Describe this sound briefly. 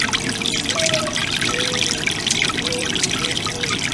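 Small three-tier garden fountain: water trickling and splashing steadily from its tiers into the basin.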